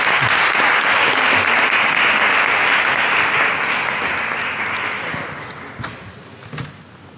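Audience applauding, with a few sharper individual claps standing out, dying away about five and a half seconds in.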